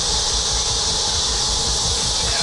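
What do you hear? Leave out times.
Steady chorus of late-summer insects, an even high-pitched drone that does not change, with a low rumble underneath.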